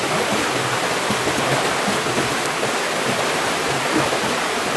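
Shallow stream water flowing steadily over rocks, an even rushing sound.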